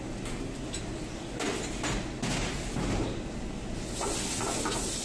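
Wooden spatula knocking and scraping in a non-stick frying pan as lumps of white sauce are worked into hot melted butter, with three sharp knocks in the middle. A sizzling hiss rises about four seconds in, over the steady noise of the gas burner.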